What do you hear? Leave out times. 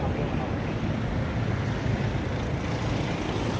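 Busy street traffic close by: vehicle engines running and passing.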